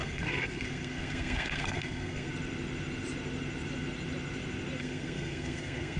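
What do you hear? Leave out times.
Boeing 737-800 cabin noise while taxiing: the CFM56 jet engines idle with a steady hum and a few held tones over a low rumble.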